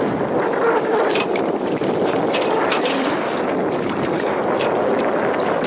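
Steady noise of a boat underway: its motor running with a faint wavering hum, and wind buffeting the microphone.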